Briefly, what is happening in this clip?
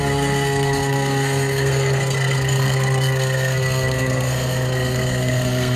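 Tractor engine running with a PTO-driven trailed forage harvester chopping standing corn for silage.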